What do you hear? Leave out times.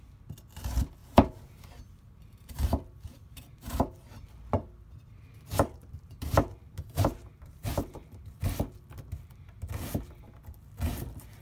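Kitchen knife chopping onion on a plastic cutting board.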